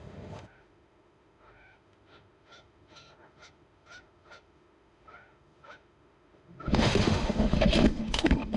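Geese honking, a dozen or so short, faint calls in an irregular series. About seven seconds in, a sudden loud rustling and clattering close by takes over.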